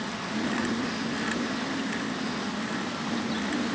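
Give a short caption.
Bicycle riding along a paved trail: steady rolling noise with a low hum that wavers in pitch.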